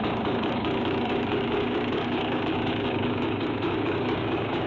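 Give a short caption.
1995 Yamaha YZ250's 250 cc two-stroke single-cylinder engine idling steadily through its PST exhaust pipe and Answer Equalizer silencer, a fast, even run of firing pulses.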